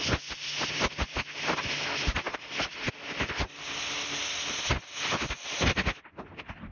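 High-pressure washer jet blasting a brick: a loud steady hiss of spray, broken by sharp crackling spatter, that cuts off about five and a half seconds in.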